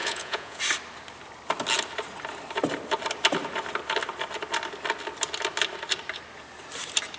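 Hand ratchet with a 5/16-inch socket clicking in short, irregular runs as the purge valve's two retaining bolts are backed out, with light metal taps between.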